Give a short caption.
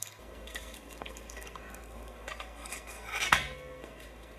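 Scattered light clinks and taps of stainless steel plates and bowls as pav is handled and dipped in bhaji.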